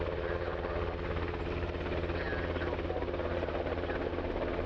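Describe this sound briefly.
Piston aircraft engines droning steadily, several steady tones layered over the noise of the running engines and propellers.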